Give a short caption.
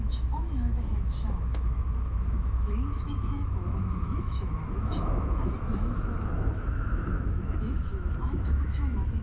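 Inside a Shinkansen bullet train carriage on the move: a steady low rumble of the train running.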